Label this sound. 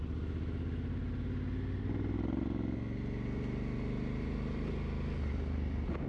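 motorcycle engine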